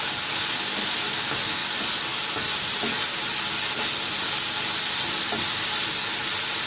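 Diced peppers, onions and cooked meats sizzling steadily in an oiled frying pan while being stirred with a wooden spoon, with light taps and scrapes of the spoon on the pan now and then.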